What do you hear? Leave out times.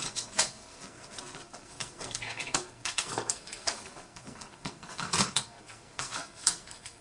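Irregular small clicks, taps and scrapes of a screwdriver, a plastic pry tool and fingers on an opened Toshiba Satellite Pro A300 laptop's plastic case and parts as it is taken apart.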